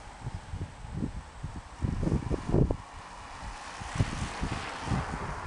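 Wind buffeting the microphone in irregular low gusts, loudest about one and a half to two and a half seconds in, over a faint steady outdoor hiss.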